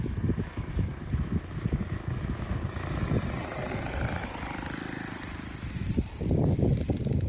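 A quarter-scale model plane's OS FS-120 four-stroke glow engine running at low throttle as the plane lands, loudest about four seconds in as it passes close. Wind rumbles on the microphone throughout, heaviest near the end.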